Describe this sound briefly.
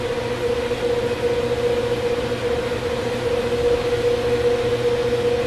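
Hydroelectric turbine-generator running with a steady high hum and its overtones while it is being brought into step with the grid.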